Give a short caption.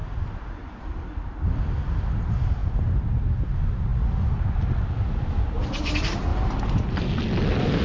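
Wind buffeting the microphone and road rumble from an electric scooter being ridden slowly on a flat rear tyre.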